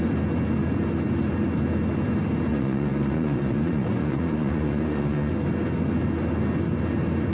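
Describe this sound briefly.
Steady cabin noise of a jet airliner in cruise, heard from a window seat beside the underwing turbofan engine: an even low rumble and rush of air with a faint high steady tone above it.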